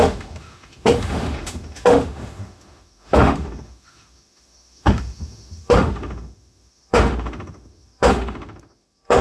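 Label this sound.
hand tool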